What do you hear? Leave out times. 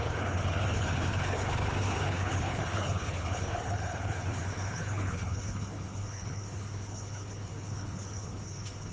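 Steady low mechanical hum, like an engine or machine running, under an insect chirping in a regular high-pitched pulse.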